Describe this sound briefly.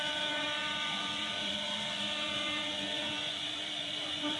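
CNC router spindle cutting a groove in a wooden door panel: a steady high-pitched whine with the noise of the bit cutting through the wood.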